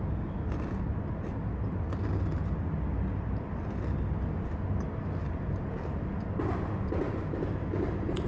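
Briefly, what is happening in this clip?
Sesame-and-cashew puffed rice crisp being bitten and chewed: a few sharp single crunches.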